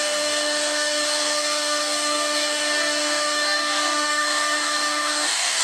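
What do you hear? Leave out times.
Overhead pin router running at high speed and cutting into walnut: a steady motor whine over the hiss of the cut.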